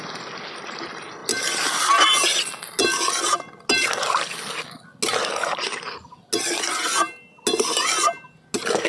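A metal spatula stirring a watery curry in a metal kadai, clinking and scraping against the pan in about seven strokes. A soft steady watery hiss comes first, just after water has been poured into the masala.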